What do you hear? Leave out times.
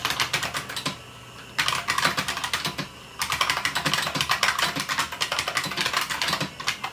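Continuous typing on a bolt-modded 1992 IBM Model M Space Saving Keyboard: a dense clatter of buckling-spring key clicks, broken by a few short pauses.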